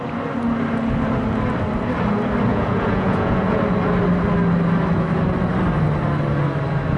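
Eurocopter EC155 twin-turboshaft helicopter running on the ground with its rotor turning after landing. A steady whine whose tones slowly fall in pitch as the engines wind down.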